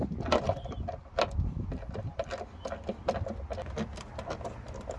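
Small hand socket ratchet clicking in quick, uneven runs as it is swung back and forth to undo a bolt in a car body panel.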